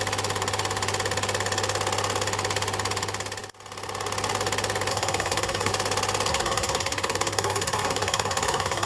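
Cine film projector running: a steady hum with a fast, even mechanical clatter of the film mechanism. It cuts out sharply just under three and a half seconds in and swells back up over about a second.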